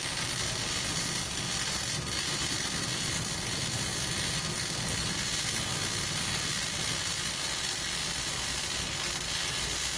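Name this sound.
welding arc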